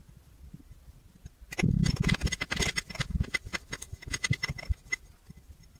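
Kinetic sand packed in a clear tube crunching and crackling as a clear rod is pressed down into it. A dense run of crackles with dull thuds starts about one and a half seconds in and thins out over the next three seconds.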